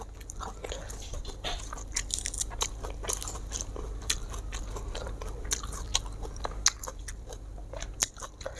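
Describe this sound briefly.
A person eating a meal of rice, sambal tuna and raw petai, cucumber and lettuce: chewing and biting, with many short, sharp crunches at an irregular pace.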